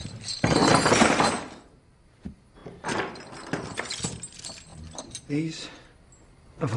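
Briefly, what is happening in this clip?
Iron chains and shackles clanking and jangling as they are handled and set down on a dinner table among glass and crockery.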